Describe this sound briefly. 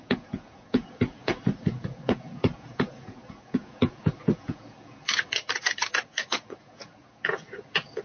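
Rubber stamp on a clear acrylic block tapped over and over onto an ink pad to ink it.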